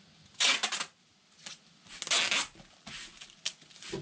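Adhesive tape being pulled off the roll in short rasping rips: two long pulls, about half a second in and around two and a half seconds, then a few shorter ones near the end.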